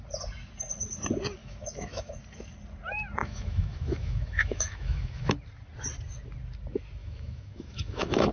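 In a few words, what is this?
animal calls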